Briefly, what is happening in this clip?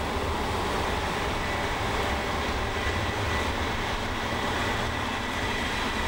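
The Ghan passenger train's carriages trundling slowly past, a steady rumble of steel wheels on the rails.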